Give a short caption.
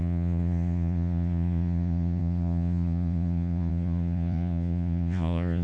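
A car engine idling steadily and loudly.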